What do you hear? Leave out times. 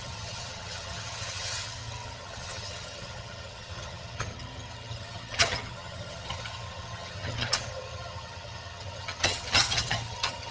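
Hitachi hydraulic excavator's diesel engine running steadily under load, with a handful of sharp knocks and cracks spread through, as the bucket works through brush and tree roots.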